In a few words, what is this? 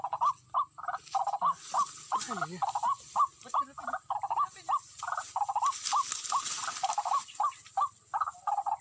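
waterhen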